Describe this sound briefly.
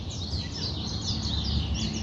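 A dense chorus of many birds chirping and twittering at once, continuous throughout.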